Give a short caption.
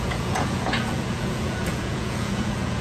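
Small lathe running with a steady low motor hum, and irregular sharp clicks and taps from the tool working the uneven walnut blank.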